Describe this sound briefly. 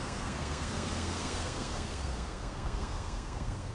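Road noise inside a moving car's cabin: the engine and tyres at low town speed, a steady low rumble that slowly grows a little louder.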